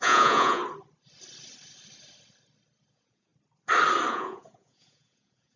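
A man inflating a huge latex weather balloon by mouth: two loud, short rushes of breath about three and a half seconds apart, with a longer, quieter rush of air between them.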